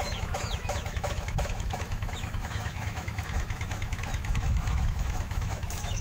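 Outdoor rural ambience: a steady low rumble, with small repeated bird calls such as clucking, and a short, rapid, high-pitched trill near the end.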